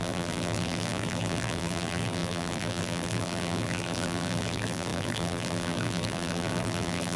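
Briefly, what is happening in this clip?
Kitchen faucet running steadily into a stainless steel sink as a puppy is rinsed under the stream, with small splashes and drips scattered through it.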